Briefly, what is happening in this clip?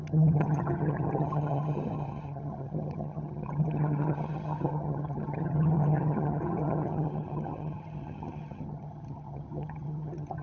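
Underwater sound of a scuba diver breathing through a regulator.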